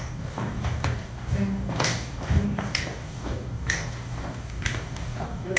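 Finger snaps keeping a slow, steady beat, about one a second, while dancers' shoes tap and slide on a wooden floor.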